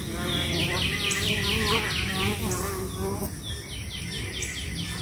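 Honeybees buzzing faintly at a hive entrance. A bird sings runs of quick, high, descending notes: one starting about half a second in and another around four seconds.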